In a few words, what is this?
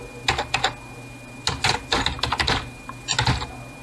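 computer keyboard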